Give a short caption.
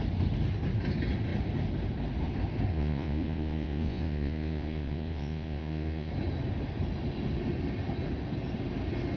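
Freight cars (covered hoppers and tank cars) rolling past close by.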